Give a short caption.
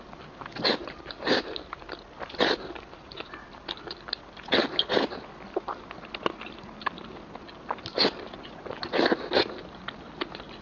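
Close-miked eating of sauce-soaked wide noodles: irregular wet mouth clicks from chewing.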